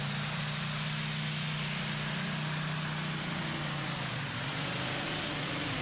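The twin Rolls-Royce Griffon V12 aero engines of a pulling tractor running at full power as it drags the sled down the track, a loud steady drone. The sound eases off from about four and a half seconds in as the pull ends.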